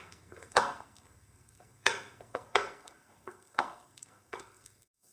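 A steel utensil knocking against a ceramic bowl while it mashes boiled cassava: about eight sharp, irregular knocks, each with a short ring. The sound cuts off suddenly about four and a half seconds in.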